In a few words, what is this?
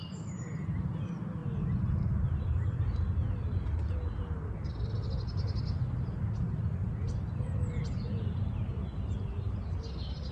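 birds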